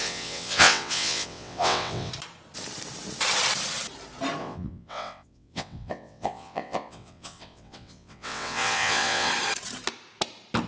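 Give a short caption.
Hand food preparation: a small kitchen knife knocking and scraping on a cutting board as coriander and fruit are chopped, with clinks of a ceramic bowl and dishes. It comes as irregular sharp knocks, broken by a few longer hissing stretches.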